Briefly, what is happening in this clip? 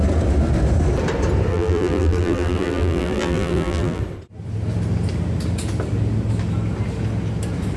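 Electric tram at a platform with a steady low rumble.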